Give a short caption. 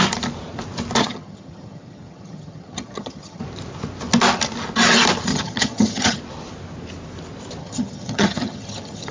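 A plastic paper trimmer cutting sticker sheets: the clear guard arm clacking down and lifting, the sliding cutter run along its rail, and paper shifted on the base. Irregular clicks and short scrapes with pauses between them.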